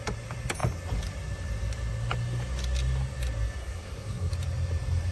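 Sharp plastic clicks and rattles of dashboard trim and wiring connectors being handled, scattered irregularly through, over a steady low rumble.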